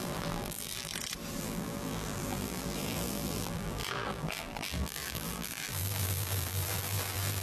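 Scratchy rubbing of a stick and brush against hair and scalp during a scalp cleaning. There are a few short clicks around the middle, and a steady low hum joins about five and a half seconds in.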